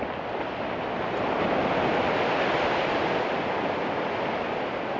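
Ocean surf breaking and washing over a sandstone rock ledge, the wash building about one and a half seconds in and slowly easing off.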